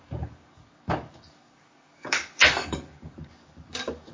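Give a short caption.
Knife cutting through a kabocha squash and knocking on a wooden cutting board, in several bursts of sharp knocks and crunches.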